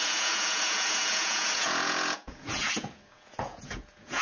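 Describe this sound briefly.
A run of woodworking shop sounds.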